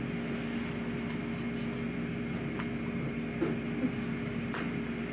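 Steady electrical hum of a room appliance over a faint hiss, with a few light ticks and one sharper click a little before the end.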